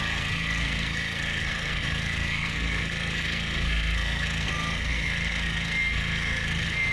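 Small generator engine running steadily at a constant speed.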